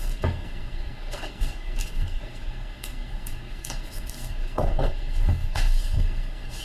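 Trading cards and a clear plastic card sleeve being handled: soft rustling and light clicks as a card is slid out of its sleeve, with two sharper taps about four and a half and five and a half seconds in as cards are set down on the table.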